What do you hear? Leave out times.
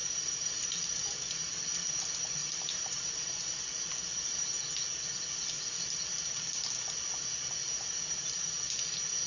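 Kitchen faucet running in a thin steady stream, the water splashing down with scattered small ticks and spatters as it breaks on the cat drinking from it.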